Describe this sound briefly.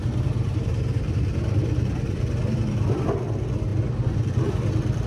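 Ducati 998 RS superbike's 998 cc L-twin engine idling steadily.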